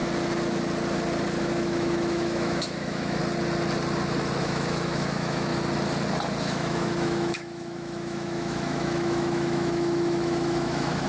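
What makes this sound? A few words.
engine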